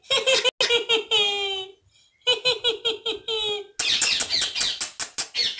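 Indian ringneck parakeet calling in runs of short, quick repeated notes, each run ending in a longer, slightly falling note, then a denser, harsher rapid chatter from about four seconds in.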